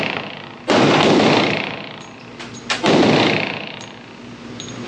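Two pistol shots from a Glock 40 in 10mm Auto, about two seconds apart, each ringing on in the echo of an indoor range.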